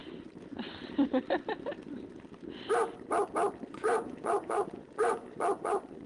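Dog barking: a rapid series of about nine sharp barks, roughly three a second, in the second half. A shorter run of quicker, fainter sounds comes about a second in.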